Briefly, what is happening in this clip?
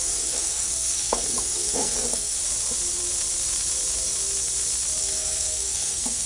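Jeweler's piercing saw cutting out a metal monogram pendant on a bench pin.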